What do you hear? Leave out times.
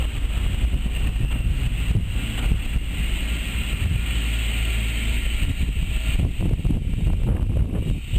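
Passenger coaches of a passing train rolling by close at hand: a steady, loud rumble of wheels on the rails.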